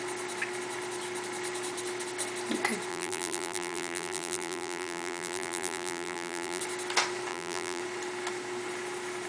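Red colored pencil scratching on paper in quick short strokes, with a few sharper taps, over a steady faint hum.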